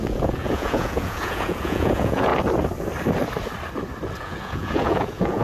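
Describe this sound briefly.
Wind buffeting the microphone of a camera moving fast downhill on skis, a loud, uneven rush, with skis scraping over the snow in short surges.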